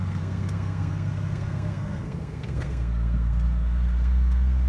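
Cummins inline-six diesel in a Ford pickup running, heard from inside the cab. Its low drone gets noticeably louder about three seconds in, as the engine is given throttle. The engine is running with its fuel shutoff solenoid held by a bungee strap and an idle set so low it risks stalling.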